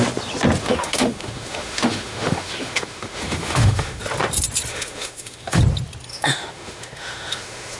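Getting into a car: keys jangling and small clicks of handling, then two car doors slamming shut with heavy thuds, about three and a half and five and a half seconds in.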